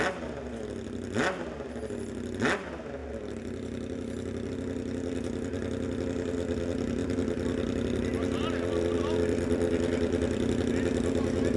day of champions ... silverstone ... pit lane walkabout ... rode lavalier mics clipped to hat to ls 11 ...